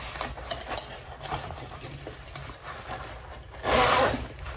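Zipper on a Kipling bag being worked open: faint scratching and fabric rustling, then one louder zip about four seconds in.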